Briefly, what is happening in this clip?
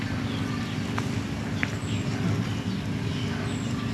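Hands pressing and patting down loose, gravelly soil, giving faint soft crunches and an occasional small click of stones, over a steady low hum.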